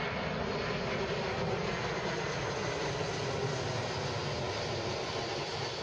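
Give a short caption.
Boeing C-17 Globemaster III military transport flying low overhead, its four turbofan jet engines making a loud, steady roar, with a slow drop in pitch as it passes.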